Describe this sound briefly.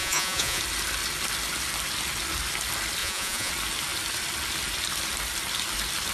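Chicken and vegetables in teriyaki sauce sizzling steadily in an electric pot, the hiss easing slightly over time.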